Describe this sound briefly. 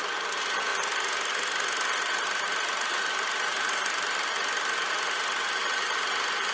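Film projector running, a steady mechanical clatter with a constant high whine.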